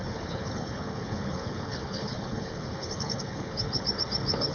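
A small bird gives a quick run of about ten short, high, upslurred call notes, roughly eight a second, near the end, after a few fainter high chirps. Under it is a faint, steady hiss of shallow river water.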